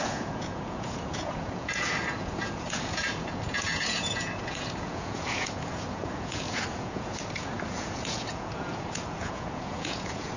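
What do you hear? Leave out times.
Ceremonial guards handling an M14-style rifle during the inspection.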